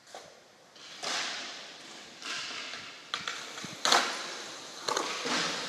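Skateboard rolling on a concrete floor, wheels running with a noisy rumble and several sharp clacks of the board, in a large metal-walled warehouse. The loudest clack comes near the end.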